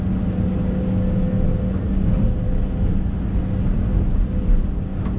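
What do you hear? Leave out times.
Hidromek 220 LC hydraulic excavator working under load while digging and loading a truck, heard from inside the cab: a steady engine drone with a higher whine that comes and goes.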